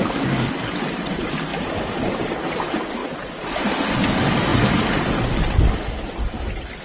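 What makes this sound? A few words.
sea waves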